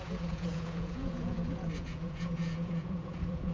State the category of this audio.
Sound effects > Vehicles